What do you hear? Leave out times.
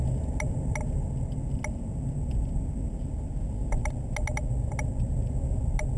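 Car driving slowly, heard inside the cabin: steady low road and engine rumble.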